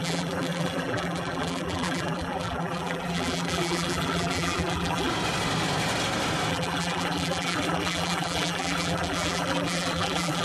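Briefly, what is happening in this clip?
Biomass gasifier's gas burner running.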